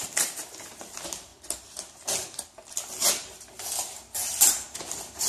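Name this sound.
paper wrapping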